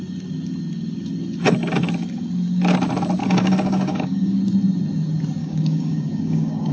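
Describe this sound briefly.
Radio-controlled truck's motor and gears droning low and steady.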